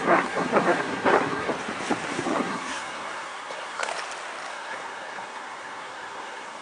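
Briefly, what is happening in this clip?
Wind buffeting the microphone.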